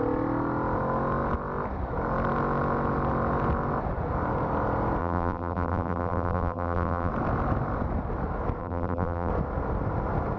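Kawasaki Vulcan S's 649 cc parallel-twin engine accelerating, its pitch rising, with an upshift about one and a half seconds in, then holding a steady note at cruising speed near 70 mph. Heavy wind rush runs over it, the helmet microphone's sound with the visor up.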